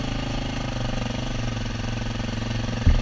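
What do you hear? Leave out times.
ATV engine running steadily on a rough forest trail.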